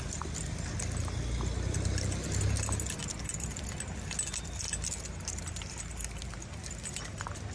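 A bunch of keys jangling in a hand, with small metallic clinks throughout, over a steady low rumble that swells about one to three seconds in.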